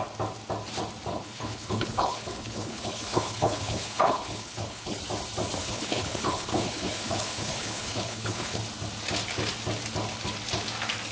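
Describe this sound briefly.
Chopped onions sizzling as they fry in oil in a kadai, while a plastic spatula stirs and scrapes through them in quick repeated strokes.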